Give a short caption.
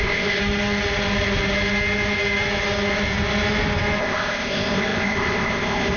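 Quadcopter drone's electric motors and propellers, heard through its own onboard camera: a steady buzzing hum of several tones that waver slightly in pitch as it hovers and drifts slowly.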